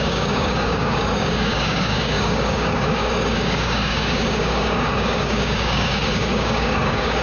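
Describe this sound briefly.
Abrasive grit blasting of steel: a loud, continuous hiss-and-rush of compressed air and grit from the blast nozzle striking the metal.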